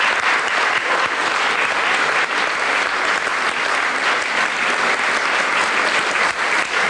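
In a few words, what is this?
applause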